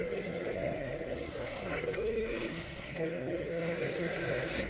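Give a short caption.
A flock of sheep bleating, many overlapping calls throughout.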